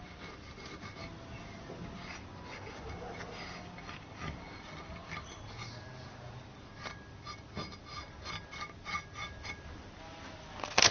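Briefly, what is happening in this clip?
A brush scrubbing an engine crankcase in a parts washer, with liquid sloshing and a steady machine hum, cuts off abruptly. Quieter rubbing and small clicks of masking tape being pressed into the bearing bores of an aluminium crankcase cover follow.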